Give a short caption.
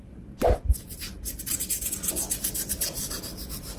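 Fingertips and nails tapping on a white plastic paint palette.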